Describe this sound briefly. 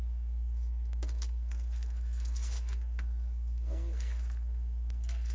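Clothespins clicking and clattering as they are worked loose from hot-glued deco mesh and dropped onto the table, with rustling of the mesh, over a steady low hum.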